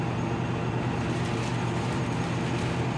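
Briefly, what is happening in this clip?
2x2-foot laminar flow hood's fan running: a steady low hum with a rush of air.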